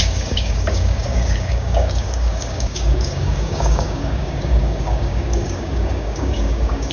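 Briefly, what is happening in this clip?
Water running from a handheld shower head, spraying over a baby monkey and splashing onto a tiled floor. Scattered sharp drips and splashes sound over the steady flow.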